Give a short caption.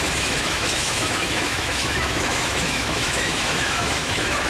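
Freight train of container wagons rolling past: a steady rumble of wheels on rail with clickety-clack over the rail joints.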